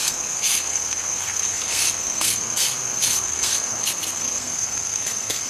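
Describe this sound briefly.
Insects trilling on one steady high pitch, with short scratchy strokes repeating irregularly over it.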